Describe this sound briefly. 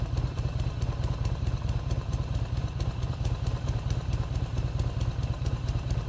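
Harley-Davidson XR1200's air-cooled V-twin engine idling at a standstill, a steady pulsing beat of exhaust.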